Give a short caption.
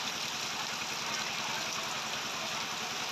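An engine idling steadily under the constant hiss of heavy rain.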